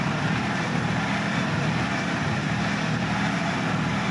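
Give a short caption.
Sonalika DI-50 RX tractor's diesel engine running steadily as the tractor drives through deep mud, heard from the driver's seat.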